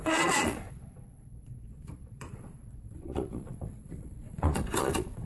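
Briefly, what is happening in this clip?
Rubbing and scraping of braiding strands being handled at a small bench vise.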